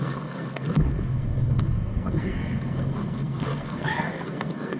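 Water lapping against a sea kayak's hull, with light wind on the microphone. A single sharp knock about a second in.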